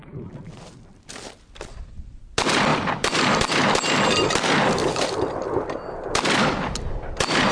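Beretta 1301 Tactical 12-gauge semi-automatic shotgun fired several times in quick succession, starting about two seconds in. Hanging steel plate targets ring high and metallic after the hits.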